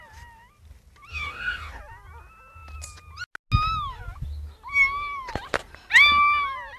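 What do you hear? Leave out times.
Newborn puppies squealing.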